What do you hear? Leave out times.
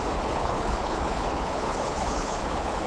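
Steady low rushing noise.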